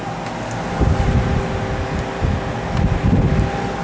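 Electric box fan running on power from a 400-watt inverter, with a steady motor hum. From about a second in, its airflow buffets the microphone in uneven gusts.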